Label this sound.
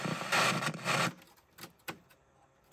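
television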